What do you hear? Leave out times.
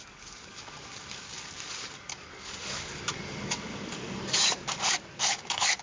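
A hand-held metal ice shaver scraped back and forth over a block of ice, shaving ice for a raspado.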